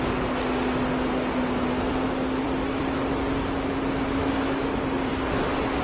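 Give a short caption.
Large diesel harvest machinery running, either the combine or the tractor with its grain cart.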